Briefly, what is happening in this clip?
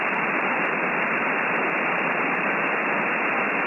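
Steady shortwave hiss from an RTL-SDR receiver tuned to upper sideband on the 20-metre amateur band: an empty SSB channel between transmissions, with the answering station not heard.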